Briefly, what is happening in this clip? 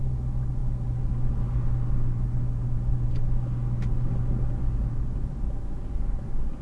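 Car engine and road noise as the car pulls away and picks up speed: a low engine hum that steps up and down in pitch several times, with the overall noise growing steadily louder.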